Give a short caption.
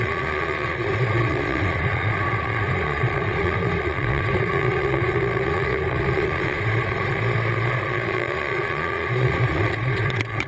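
Dirt-track race car's engine at racing speed, heard from inside the cockpit.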